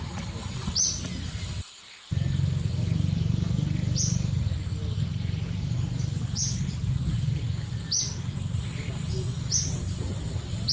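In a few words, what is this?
bird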